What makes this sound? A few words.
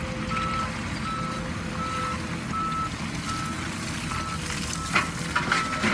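reversing alarm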